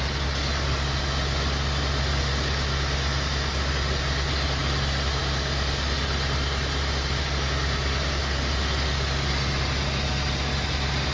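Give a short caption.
Steady drone of a light single-engine propeller airplane's piston engine and propeller in cruise, heard inside the cockpit with rushing air noise, holding one even pitch throughout.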